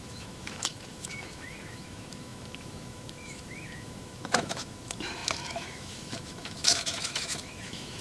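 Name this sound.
eating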